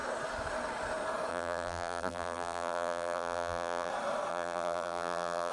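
Steady rush of water through a homemade PVC siphon pump driven by garden-hose pressure, pulling water out of a 5-gallon pail and sending it into another pail.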